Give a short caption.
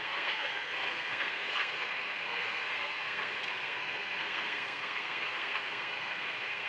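A freight train's hopper wagons rolling past on the rails: a steady wheel-and-rail noise.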